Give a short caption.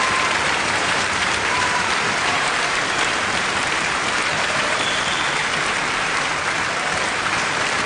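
A large concert-hall audience applauding without a break, the clapping easing slightly over the half-minute.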